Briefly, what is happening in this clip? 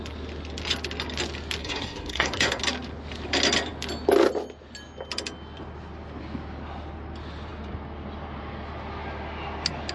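Ratchet chain binder being worked by hand on a trailer's load chain.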